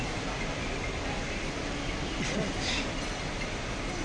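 Luggage trolley wheels rumbling steadily as the trolley is pushed across a terminal floor, with a brief voice and a couple of short hissy noises partway through.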